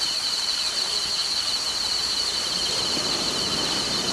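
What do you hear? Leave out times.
Tropical rainforest ambience: insects keep up a steady high-pitched buzz over a hiss of rain.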